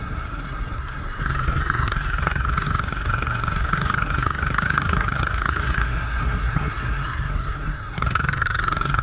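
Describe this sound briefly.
Go-kart engine running hard at speed, its pitch rising and falling with the throttle.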